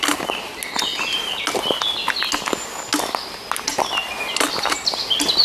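Footsteps of someone walking along a path, an irregular run of crunching steps, with birds singing short repeated chirping phrases.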